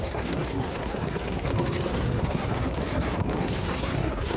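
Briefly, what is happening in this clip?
Steady loud rush of wind and wheel-on-rail noise at the open doorway of a fast-running non-AC double-decker express train, with wind buffeting the microphone.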